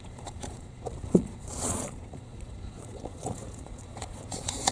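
Brown tabby kittens scuffling in a woven cotton-rope basket: paws and claws scratching and rustling on the rope, with scattered light taps and clicks, a soft thump just after a second in, and a brief swishing rustle about two seconds in.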